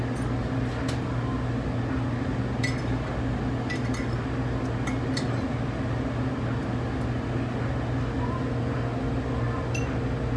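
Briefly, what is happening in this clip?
A stainless steel measuring spoon clinks lightly and irregularly against a ceramic mug and bowls as liquid is scooped and poured. A steady electrical hum runs underneath.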